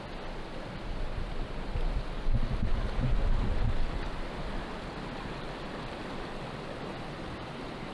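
Shallow stream running over rocks, a steady rushing of water. About two and a half seconds in, a second or so of low thumps and rumbling.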